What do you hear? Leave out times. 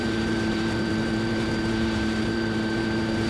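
Skywalker X-8 flying wing's pusher motor and propeller heard from the onboard camera in cruising flight: a loud, steady drone at constant pitch, with the rush of air over the airframe.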